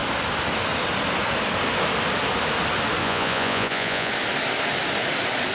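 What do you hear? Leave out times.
Half-frozen waterfall pouring between walls of ice into a pool: a steady rushing of falling water.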